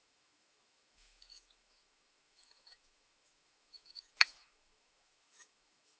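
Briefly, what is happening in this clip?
Scattered small metal clicks, taps and scrapes as a small screwdriver and tweezers work screws out of the rusty metal case of an antique battery-tester meter.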